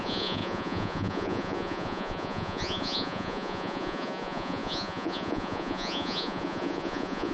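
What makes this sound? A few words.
greenfinch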